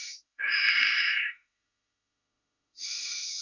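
A woman breathing slowly and deeply close to the microphone: two full breaths, each an in-breath followed by an out-breath, with a pause of over a second between the two breaths.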